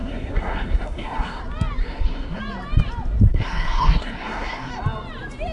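Several high voices shouting and cheering over one another at a soccer match, with a sharp thump about three seconds in, the loudest sound.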